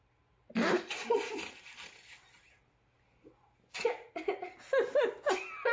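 A young girl's voice: a sudden loud exclamation about a second in that trails off, then bursts of giggling from about four seconds in, as she reacts to salt spilling over her.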